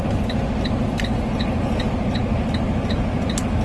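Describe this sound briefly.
Semi-truck's diesel engine running steadily, heard inside the cab.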